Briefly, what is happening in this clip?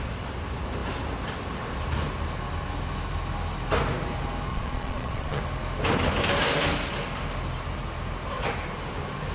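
Side-loading garbage truck's diesel engine running steadily.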